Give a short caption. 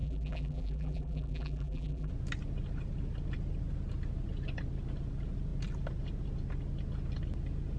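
A person chewing a mouthful of pizza, with soft, scattered mouth clicks and smacks over a steady low hum.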